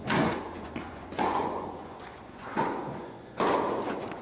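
Tennis ball being struck by rackets and bouncing on an indoor court during a rally: five sharp hits about a second apart, each echoing in the hall.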